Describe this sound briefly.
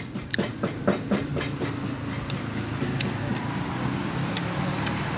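Close-up chewing and biting while eating fish by hand.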